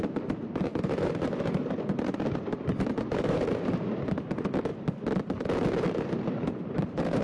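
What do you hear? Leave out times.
Fireworks display: a dense barrage of aerial shell bursts and crackling, the bangs overlapping almost without a break.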